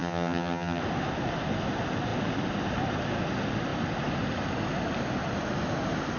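Steady rushing of fountain water jets.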